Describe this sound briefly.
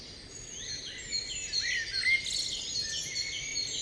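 Many small birds chirping and twittering at once, a dense steady chorus of short high calls, with a few louder chirps now and then.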